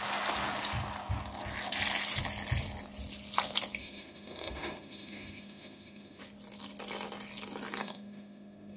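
Water pouring from a metal pot into a pan of sliced sponge gourd and chicken, splashing for a few seconds and then trickling off more faintly. Near the end comes a short, loud clatter of metal cookware, the loudest sound.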